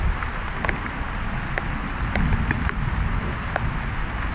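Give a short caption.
Steady rain falling, with scattered sharp taps of drops landing close to the microphone.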